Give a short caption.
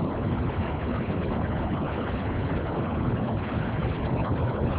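Steady chorus of summer insects: a continuous high shrill trill at two pitches.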